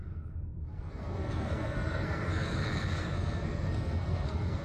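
Gleaner combine running steadily as it harvests corn across the field, heard as a constant low rumble mixed with wind rushing on the microphone. It begins about half a second in, after a quieter moment.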